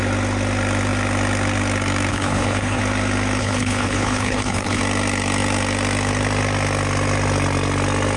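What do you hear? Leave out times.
Farm tractor diesel engines running steadily under load, pulling cultivators through tilled soil.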